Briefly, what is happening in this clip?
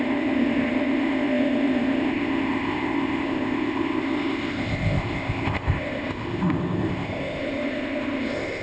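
Racing hovercraft's engine and lift/thrust fan heard from on board, running at steady high revs over rushing noise.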